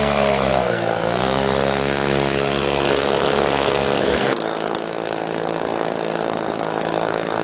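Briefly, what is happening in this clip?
Small two-stroke chainsaw engine driving a homemade rail go-kart through a V-belt clutch and reduction drive. It runs steadily.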